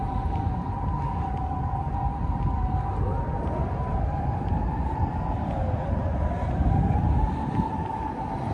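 Emergency vehicle siren over street traffic: a steady two-tone sound, then, from about a third of the way in, a wail that rises and falls roughly every three seconds.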